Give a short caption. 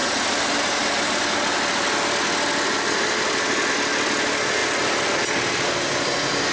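Massey Ferguson 1105 tractor's six-cylinder diesel engine idling steadily at about 900 to 1000 rpm.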